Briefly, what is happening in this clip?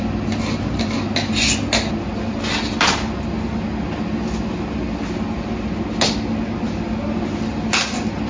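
Kitchen knife cutting tomatoes directly on a hard countertop, the blade striking the counter in irregular sharp clicks. A steady low hum runs underneath.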